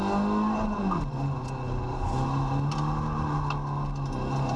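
Rally car's engine heard from inside the cabin under power: revs climb, fall sharply about a second in, then hold steady. Scattered sharp ticks sound over it.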